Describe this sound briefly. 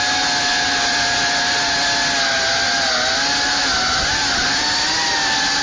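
Brushless motors and ducted propellers of a GEPRC CineLog35 FPV cinewhoop drone in flight, recorded on board.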